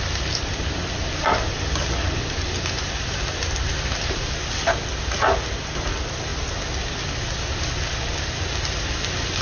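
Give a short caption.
Shredded cabbage and carrot stir-frying in a little oil in a nonstick wok: a steady sizzle, with several knocks of the spatula against the pan.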